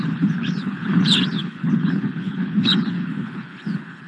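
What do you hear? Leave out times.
Osprey calling: a run of short, sharp, downward-slurred whistled chirps, repeated in clusters, over a steady low rumble.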